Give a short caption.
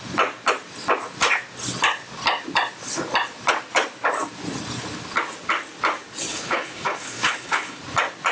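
Chalk writing on a blackboard: a quick, uneven run of sharp taps with short scratchy strokes between them as characters are written.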